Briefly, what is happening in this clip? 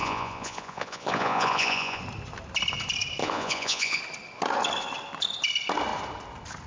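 Tennis rally on an indoor hard court.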